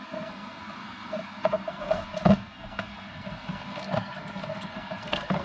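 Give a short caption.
Water sloshing with scattered clicks and knocks.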